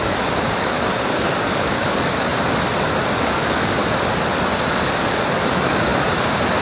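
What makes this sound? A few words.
noise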